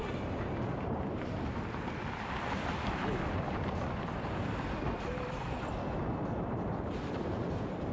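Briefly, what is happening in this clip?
Steady wind noise buffeting the camera microphone, mixed with the rumble of an electric skateboard's wheels rolling over pavement.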